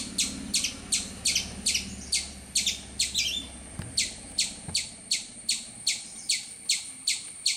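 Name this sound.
animal call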